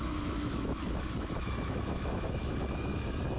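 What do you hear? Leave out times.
Motorcycle engine running steadily under way on a rough dirt trail.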